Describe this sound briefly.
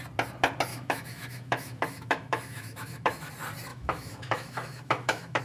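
Writing on a board.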